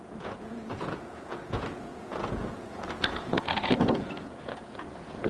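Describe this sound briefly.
Irregular knocks, thumps and shuffling footsteps on a wooden stage floor.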